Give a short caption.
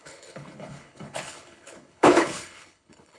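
Cardboard and tissue paper rustling as a small cardboard box is pulled out of a shipping box and handled.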